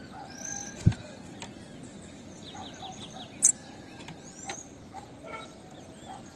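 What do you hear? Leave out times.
Female bananaquit calling.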